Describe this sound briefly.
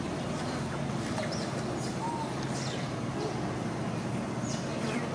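Birds chirping.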